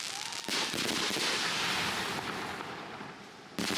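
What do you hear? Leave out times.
Fireworks going off: a dense, continuous crackling from crackling comets and star bursts, jumping abruptly in character a few times.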